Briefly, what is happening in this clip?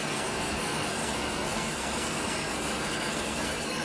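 Diesel machinery running in a tugboat's engine room: a loud, steady, unchanging din with no breaks or changes in pitch.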